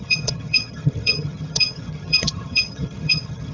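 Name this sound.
EMF meter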